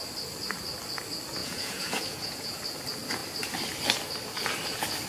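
An insect chirps steadily in rapid, even pulses at a high pitch. Scattered soft clicks and rustles sound over it, with a louder one about three and a half seconds in and another near the end.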